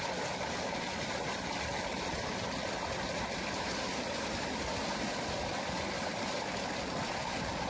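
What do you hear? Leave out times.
Tubewell water gushing steadily from an outlet pipe into a concrete tank, a constant rushing splash.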